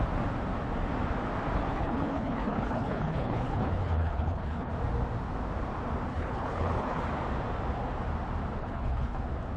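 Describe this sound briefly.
City street traffic heard from a bicycle on the move: a steady low rumble.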